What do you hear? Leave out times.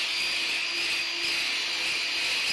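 A 20-volt cordless drill runs steadily at speed with its bit pressed against the rusty sheet-metal rim of a clothes dryer's drum bulkhead, giving a loud, high-pitched squealing grind.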